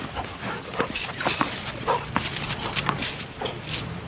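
Retrievers' paws and claws and a bouncing tennis ball tapping irregularly on a concrete training pad, with a few brief dog whines.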